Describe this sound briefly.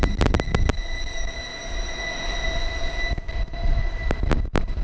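A train rumbling past, with a high, steady wheel squeal and sharp metallic clicks.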